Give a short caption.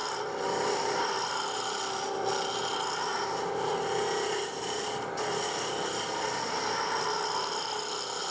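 Spindle roughing gouge cutting a spinning wood spindle on a lathe, a steady shaving sound as the blank is tapered, over the lathe's steady hum.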